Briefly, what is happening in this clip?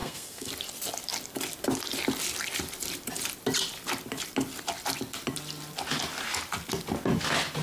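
Chopped tomato salsa being stirred and folded with a silicone spatula in a glass bowl: a long run of stirring with quick clicks and taps against the glass, which stops.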